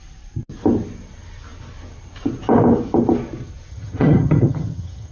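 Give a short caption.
Wooden sewing-machine base being handled on a wooden workbench: a few knocks and scrapes of wood against wood.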